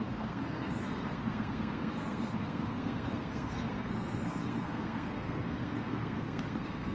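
Steady outdoor background noise, an even low rumble and hiss, with a few faint high bird-like chirps scattered through it.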